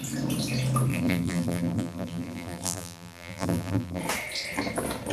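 Water pouring in a stream into a clear plastic storage box and splashing onto the shallow water at its bottom. The pour stops about two and a half seconds in, followed by a few scattered drips.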